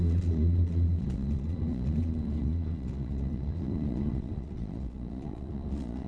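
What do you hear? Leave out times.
Stockholm A32 tram heard from inside the car, running on its rails with a steady low rumble.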